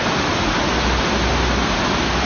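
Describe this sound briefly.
The Verzasca river rushing over and between boulders in shallow rapids: a steady, even rush of water.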